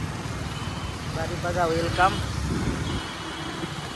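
Motorcycle engine running steadily with road noise while riding through traffic, a low even rumble. A short voice is heard near the middle.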